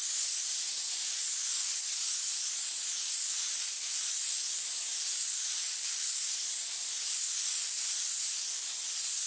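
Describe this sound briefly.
Spray gun spraying flat clear coat.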